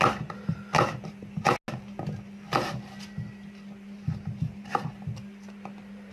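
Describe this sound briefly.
A chef's knife chopping an apple on a wooden cutting board.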